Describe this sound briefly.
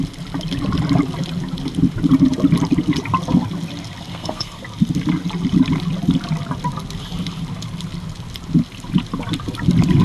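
Underwater sound through a GoPro housing: a scuba diver's exhaled regulator bubbles, a rough low bubbling that comes in bursts.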